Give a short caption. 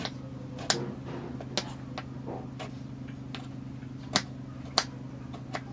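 Kitchen knife cutting through a tomato and knocking down onto a wooden cutting board: about a dozen sharp, irregular taps, a low steady hum underneath.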